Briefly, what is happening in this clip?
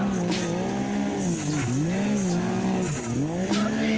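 Snowmobile engine revving up and down over and over.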